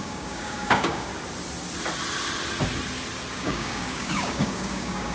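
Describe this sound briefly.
Industrial paper guillotine cutter running.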